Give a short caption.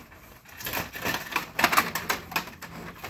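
Plastic clicks, creaks and scrapes from an HP LaserJet Pro 4001n's plastic side cover being pried off its snap latches with a flathead screwdriver, with a few louder knocks among irregular small clicks.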